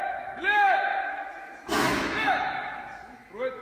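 A man's short, loud shouted calls, each rising and falling in pitch, given several times as commands to circus lions and tigers. About two seconds in there is a single sharp crack that echoes in the hall.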